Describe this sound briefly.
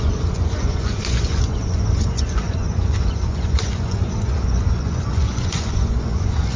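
Okra plants being handled during picking: leaves rustling and a few sharp clicks, over a steady low rumble.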